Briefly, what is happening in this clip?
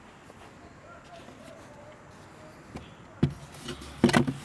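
Three bursts of sharp knocks and clatter from handling a wooden dog kennel.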